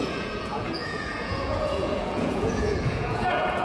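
Volleyball rally in an echoing indoor gym: the ball being struck with sharp slaps amid players' and spectators' voices.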